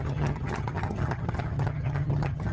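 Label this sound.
applause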